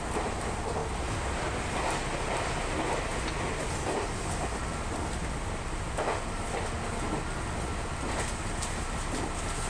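Meitetsu electric train running at speed, heard from the front cab: a steady rumble of wheels on rail with occasional sharp clicks over rail joints. The train passes through a short tunnel at the start.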